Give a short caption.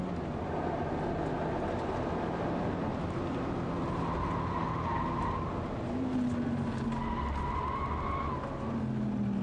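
Mazda 3 MPS's turbocharged 2.3-litre four-cylinder engine heard from inside the cabin, driven hard on track. Its pitch climbs under acceleration and drops back at each gear change or lift, again and again.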